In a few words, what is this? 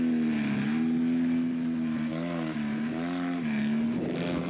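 rally car engine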